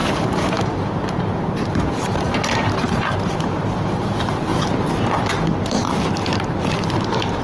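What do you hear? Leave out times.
Cardboard shipping box being handled and opened by hand: scattered knocks, taps and scrapes of card.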